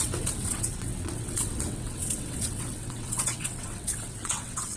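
Close mouth sounds of people chewing spicy chatpate, a crunchy puffed-rice snack, eaten from small spoons: a scatter of crisp crackles and small clicks, several a second, over a low steady hum.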